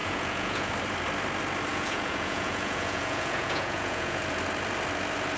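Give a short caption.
Heavy demolition machinery running steadily: excavator diesel engines and a misting dust-suppression cannon, an even drone with a low hum. A few sharp knocks break through as an excavator works the rubble.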